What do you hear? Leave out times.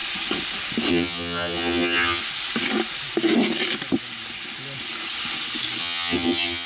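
Chopped onions sizzling as they fry in hot oil in a cooking pot, with irregular scraping strokes as they are stirred; they are being browned to a reddish colour for a chicken gravy base.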